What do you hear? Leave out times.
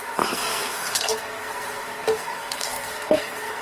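Scattered light clicks and taps of a silicone spatula scraping and knocking against a soap loaf mold and plastic mixing cups.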